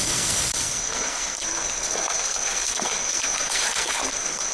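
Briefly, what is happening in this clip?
Water sloshing and splashing with footsteps at a stream's edge, with scattered clicks and knocks, over a steady high-pitched whine.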